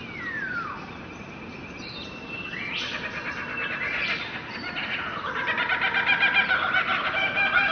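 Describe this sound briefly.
A steady hiss from a pan of sauce simmering on a gas canister stove.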